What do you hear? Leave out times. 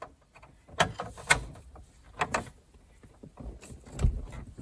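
Scattered light clicks and knocks from a screwdriver working the small Torx screws of a plastic dashboard instrument-cluster bezel, with about six sharper taps spread through.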